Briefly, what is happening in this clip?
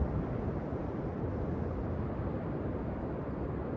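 Steady wind rushing over the microphone, mixed with the wash of breaking surf, with small gusts.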